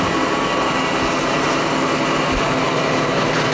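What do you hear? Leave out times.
Ecovacs Deebot N8+ robot vacuum cleaning.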